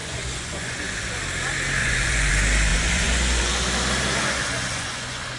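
A car drives past on a rain-soaked road, its engine and tyres hissing on the wet surface; the sound builds to a peak about halfway through and then fades.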